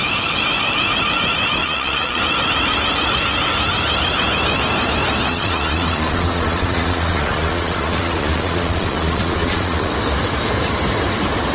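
Class 450 Desiro electric multiple unit pulling away, its traction equipment giving a whine that fades about halfway through. Then the low rumble of its wheels on the track, with a few clicks over rail joints.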